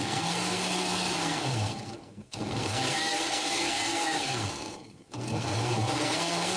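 Oster countertop blender puréeing tomatillos, chiles and greens, running in three bursts on a preset program. The motor winds down and picks back up twice between the bursts.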